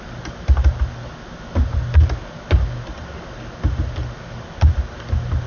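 Typing on a computer keyboard: short clusters of keystrokes with pauses between them, each press a click with a dull thud.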